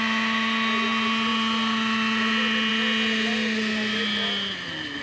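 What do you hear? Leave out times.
Graupner Heli-Max 60 model helicopter's two-stroke glow engine and rotor running at a steady high pitch while it hovers and flies.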